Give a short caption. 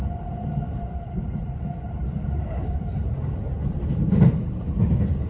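Electric express train running, heard from inside the passenger car.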